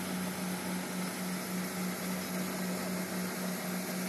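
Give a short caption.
Walker MD mower's Kubota D722 three-cylinder diesel running steadily while its front rotary broom sweeps the asphalt.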